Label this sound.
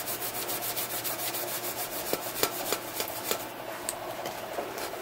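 rag rubbing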